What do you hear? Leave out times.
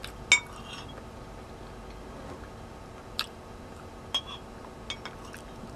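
A metal soup spoon clinking against a ceramic soup bowl while spooning up broth: several separate light clinks.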